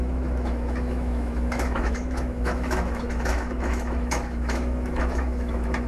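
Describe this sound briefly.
Excavator's diesel engine running steadily.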